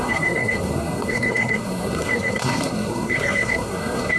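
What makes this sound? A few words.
car warning chime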